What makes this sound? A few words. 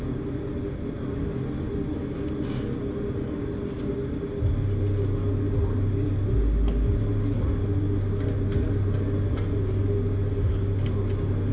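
impact wrench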